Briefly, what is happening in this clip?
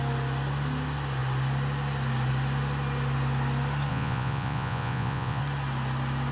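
Engine of a tracked eight-wheeled amphibious ATV running steadily at low speed, its pitch wavering slightly up and down as the machine crawls over logs.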